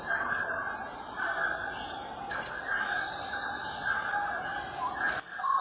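Dense, steady chorus of chirping wildlife calls, breaking off abruptly for a moment about five and a half seconds in.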